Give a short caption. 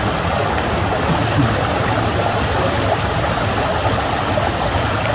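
Water running steadily down a stepped garden cascade.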